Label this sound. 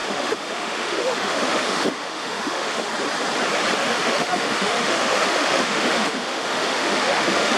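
waterfall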